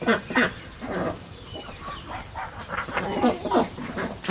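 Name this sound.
duck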